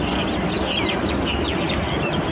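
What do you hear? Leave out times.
Open-air creek-side ambience.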